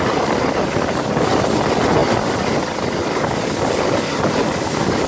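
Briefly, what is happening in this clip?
Sled sliding fast down a packed-snow toboggan run: a steady scraping hiss of the sled on the snow, mixed with wind on the microphone.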